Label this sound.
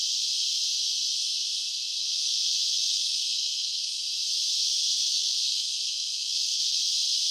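insects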